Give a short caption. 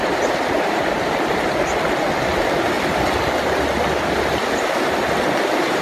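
Shallow, fast mountain stream rushing over rocks.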